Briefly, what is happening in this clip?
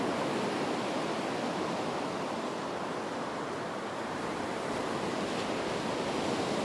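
Sea surf breaking and washing up a sandy beach.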